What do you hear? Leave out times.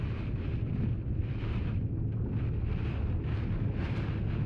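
Hurricane-force storm wind with driving rain, a loud, continuous rush that surges and eases in gusts over a steady low rumble.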